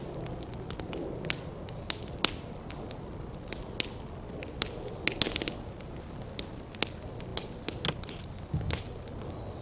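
Burning thatch crackling and popping, with sharp, irregular snaps and a quick cluster of them about four and a half seconds in, over a steady low rumble.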